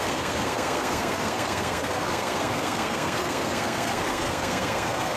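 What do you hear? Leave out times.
Heavy rain falling steadily, an even, unbroken hiss of downpour on surfaces.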